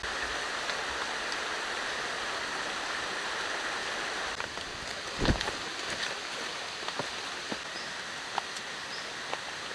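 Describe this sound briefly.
Steady water noise with scattered drips and small taps.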